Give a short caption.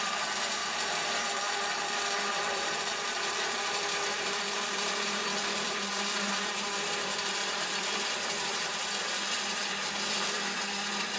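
Band saw cutting through a metal pole: a steady motor hum under a continuous rasp of the blade's teeth on metal.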